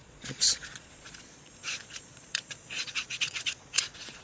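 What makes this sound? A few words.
match strike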